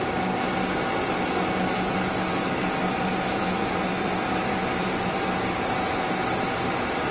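Steady air-handling hum from room ventilation machinery: an even rushing noise with a faint mid-pitched tone and a lower tone beneath it.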